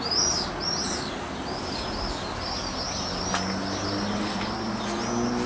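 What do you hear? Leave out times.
Small birds chirping.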